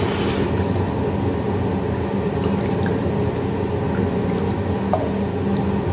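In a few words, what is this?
water tap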